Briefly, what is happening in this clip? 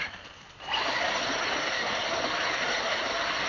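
Axial Yeti electric RC truck driving over dirt and dry leaves: a steady hiss of tyres and drivetrain.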